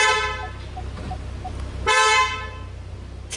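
Vehicle horn honking twice, about two seconds apart, over a steady low rumble of traffic.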